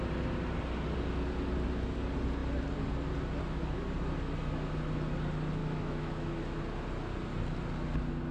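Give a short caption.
Loud, steady rush of a fast whitewater mountain river, with people talking faintly behind it.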